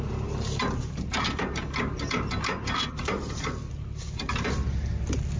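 Rusty lever and brake linkage of an old John Deere tractor clicking and clanking as it is worked by hand to free brakes stuck from years of sitting: a string of sharp metallic clicks from about half a second in to near the end, over a steady low engine hum.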